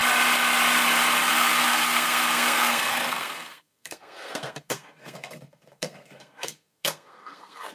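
A jigsaw cutting a board, running steadily and then winding down just before three and a half seconds in. After it, a fingerboard rolls on a wooden tabletop, with several sharp clacks as the board is flicked and lands.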